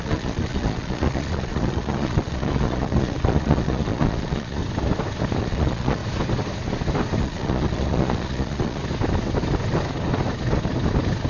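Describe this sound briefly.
English Electric Class 20 diesel locomotive running at the head of the train, its engine's steady drone mixed with the rumble of the coach wheels on the track, heard close from the open window of the coach behind it.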